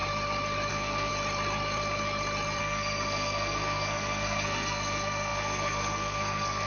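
Tractor diesel engine running steadily while driving a PTO-shaft water pump, a constant hum with a steady whine over it.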